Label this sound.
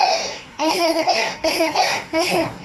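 laughter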